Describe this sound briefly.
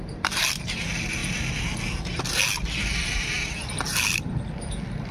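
Plastic pull-back toy bus being dragged backwards on concrete, its spring motor winding with a rasping whirr in three short strokes.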